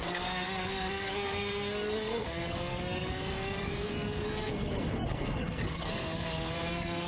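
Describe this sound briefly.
Rotax DD2 kart's 125cc single-cylinder two-stroke engine heard onboard at racing speed. Its pitch climbs steadily along the straights and drops sharply into the corners, several times over, with wind and road noise alongside.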